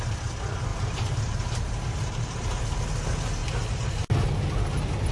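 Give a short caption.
Truck engine and road noise heard from inside the cab while driving: a steady low rumble.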